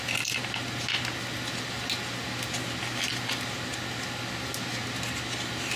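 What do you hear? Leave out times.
Scattered light clicks and knocks of a plexiglass controller panel and its network cables being handled and lifted off a machine frame, over a steady low hum.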